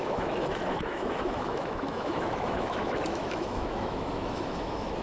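Steady rush of a fast-flowing river running over rocks and riffles, with one sharp click about half a second in.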